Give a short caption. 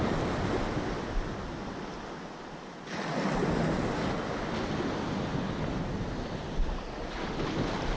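Shallow ocean surf washing and breaking close by, swelling and easing.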